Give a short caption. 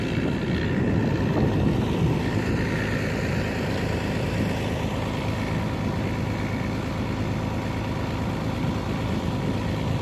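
Old farm tractor engines running steadily under load while ploughing, a continuous rumble with no change through the stretch.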